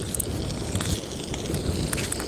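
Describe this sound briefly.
Whole rockfish and greenling sizzling on a cast-iron grill pan, with scattered sharp crackles from the cooking fish. Strong wind buffets the microphone with an irregular low rumble.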